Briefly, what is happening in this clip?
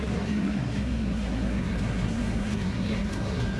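ATV engines running and revving.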